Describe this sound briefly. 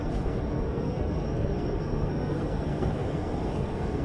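City street ambience: a steady low rumble of urban noise.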